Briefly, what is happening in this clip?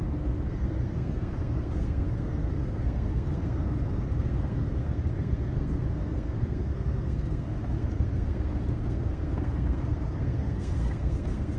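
Steady cabin noise of a Boeing 787-9 airliner in flight: an even, unbroken low rumble of engines and rushing air.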